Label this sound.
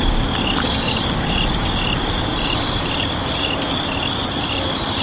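animal chorus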